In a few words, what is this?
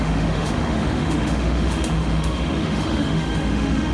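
freight train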